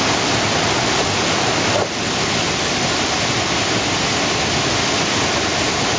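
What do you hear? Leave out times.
Steady rush of whitewater rapids pouring over the boulders of a canoe slalom course.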